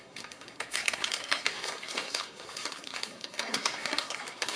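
Plastic snack wrapper crinkling and crackling as it is bitten and then torn open by hand, a quick run of small irregular crackles.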